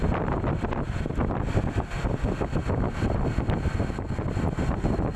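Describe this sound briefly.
Wind buffeting the microphone of a motor scooter on the move, an irregular fluttering rush over the low, steady drone of the engine and tyres, as the scooter eases from about 53 to 44 km/h.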